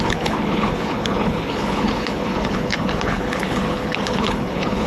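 Paper sticker sheet crackling as a sticker is peeled off it: a few sharp crinkles and clicks over a steady background rumble.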